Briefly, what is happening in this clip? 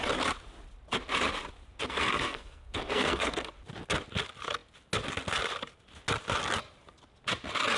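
Compact snow shovel digging into packed snow.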